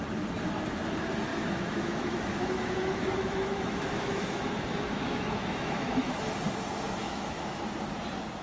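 Keikyu red electric commuter train pulling out along the platform: wheel and traction-motor rumble with a motor hum that rises slowly in pitch as it gathers speed, a couple of wheel clacks over the rail joints, then fading as the train draws away.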